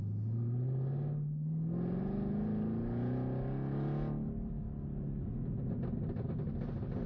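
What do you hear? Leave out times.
Chevrolet Camaro ZL1's supercharged 6.2-litre V8, through an H-pipe cat-back exhaust, heard from inside the cabin under hard acceleration.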